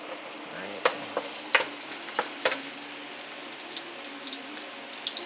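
Chopped garlic sizzling in hot oil in a wok while being stirred with a wooden spoon, a steady sizzle broken by several sharp clicks in the first half.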